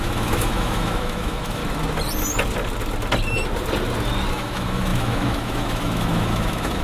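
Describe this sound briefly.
Nissan Diesel PF6TB diesel engine of a Tadano GT550E truck crane running on the road, heard from inside the closed cab.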